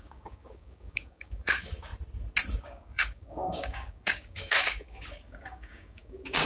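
Irregular sharp clicks and taps of small objects being handled, about one every half second to second, with a closer run of clicks and a short scrape near the end.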